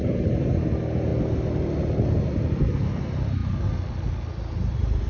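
Honda Click motor scooter being ridden through traffic: a steady engine and road rumble with passing vehicles. Around two and a half seconds in, the engine pitch falls and the rumble eases, as when the scooter slows down, before it picks up again near the end.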